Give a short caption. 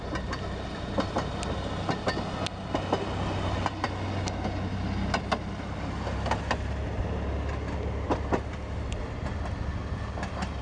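A line of railroad motorcars (rail speeders) running past one after another, their engines running under a steady low hum, with frequent sharp clicks of the wheels over the rail joints.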